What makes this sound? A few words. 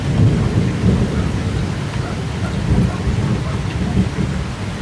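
thunderstorm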